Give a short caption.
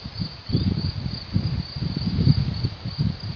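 A cricket chirping in a high, evenly pulsing trill, faint and steady.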